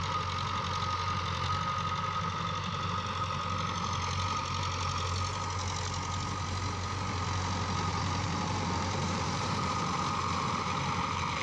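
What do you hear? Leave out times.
Farm tractor engine running steadily while the tractor pulls a rotary tiller through dry soil, with a steady high whine over the engine.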